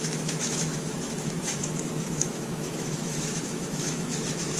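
Cut-up paper slips rustling and crinkling inside a knit beanie as a hand rummages through them. The crackles are light and irregular, over a steady low hum.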